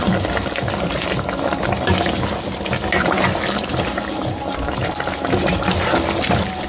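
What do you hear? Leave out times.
Chicken curry sauce, thickened with potato flour, simmering in a pot on the stove, with scattered small pops and crackles as it bubbles.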